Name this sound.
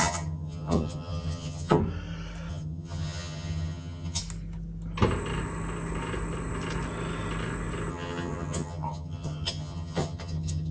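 milling machine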